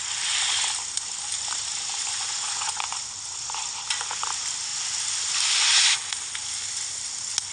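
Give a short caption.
Wood fire crackling steadily in a small folding steel wood-burning stove, a dense run of small pops and snaps.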